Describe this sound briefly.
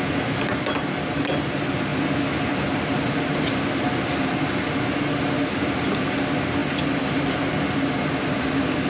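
Steady mechanical hum of an RV air conditioner's fan running.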